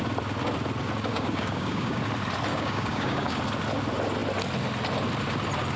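BMW R1200GS Adventure's boxer-twin engine running steadily under load as the bike climbs a rough trail, with wind buffeting the microphone.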